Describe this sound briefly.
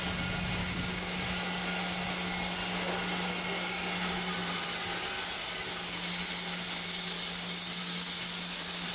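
Sawmill log saw running and cutting pine saw logs: a steady motor hum under a loud hiss of cutting.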